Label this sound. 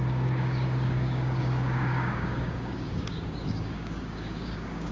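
engine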